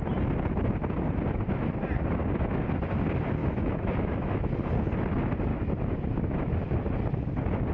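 Wind blowing hard across the microphone, a loud, steady rush of buffeting noise.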